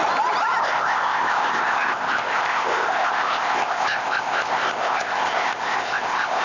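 Audience laughing and chattering, many voices overlapping at once.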